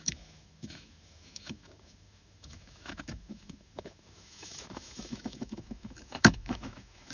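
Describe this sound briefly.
Car cabin noise in a 2015 Infiniti QX60: a low steady rumble with frequent irregular clicks and knocks.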